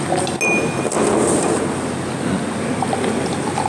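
Glass and metal tableware clinking: a sharp clink with a short ring about half a second in, then a few more knocks and a brief liquid sound.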